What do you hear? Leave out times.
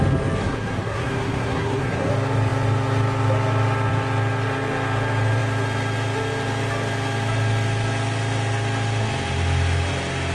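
Small engine of a two-person portable tea harvester running steadily as it cuts along a tea row.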